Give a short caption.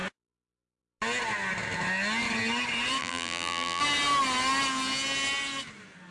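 Snowmobile engine revving hard under throttle, its pitch wavering up and down.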